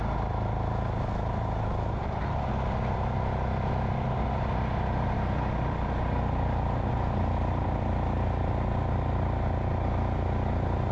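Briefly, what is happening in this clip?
Royal Enfield Himalayan's single-cylinder engine running at a steady, unhurried road speed, with a constant rush of wind and road noise over it.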